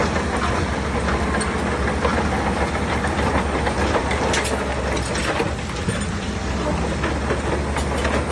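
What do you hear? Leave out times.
Shantui crawler bulldozer's diesel engine running steadily, with the clatter of its steel tracks.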